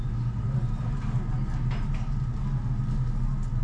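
Steady low mechanical hum of a tabletop yakiniku grill's burner and extraction fan, with a few faint clicks of tongs on the grate.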